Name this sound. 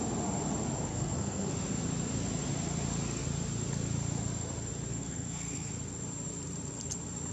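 background rumble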